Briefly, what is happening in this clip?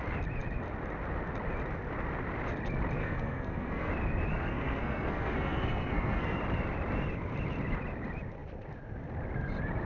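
Wind noise on the airborne camera's microphone.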